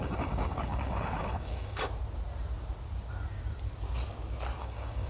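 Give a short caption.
Steady high-pitched chirring of insects.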